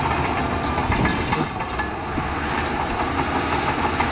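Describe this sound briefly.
Diesel engines of heavy earthmoving machinery running steadily and loud.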